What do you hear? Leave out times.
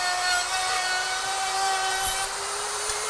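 Handheld electric router running steadily as its bit clears wood out between two routed cuts, making a quarter-inch-deep pocket. The motor's pitch dips slightly and recovers now and then as the bit takes load.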